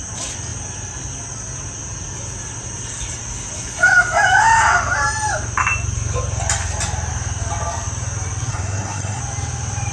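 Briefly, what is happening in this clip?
Rural outdoor ambience.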